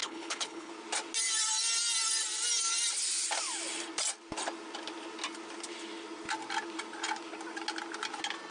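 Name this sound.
angle grinder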